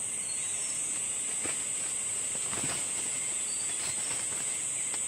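Steady high-pitched insect drone, with a few faint clicks.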